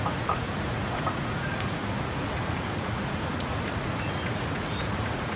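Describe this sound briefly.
Steady rain falling as an even hiss, with scattered small drip ticks.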